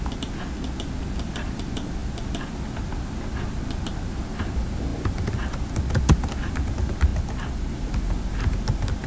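Computer keyboard typing: irregular, scattered key clicks as a short phrase is typed, over a steady low hum.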